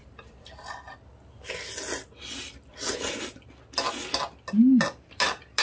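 Eating ramen: several short slurps of noodles, then a few sharp clicks of utensils against a bowl, with a brief hum in between.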